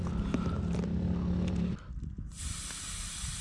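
An engine idling, which cuts off about halfway. Then air hisses steadily out of a quad's tyre valve as the tyre is let down to a lower pressure for more grip on soft ground where the wheels were spinning.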